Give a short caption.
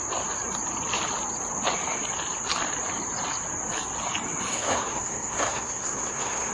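Insects chirring in one steady high-pitched drone.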